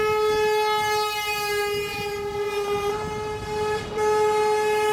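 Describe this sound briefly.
Trucks' air horns sounding as a convoy of lorries drives past, over the run of diesel engines. Long held horn blasts come first.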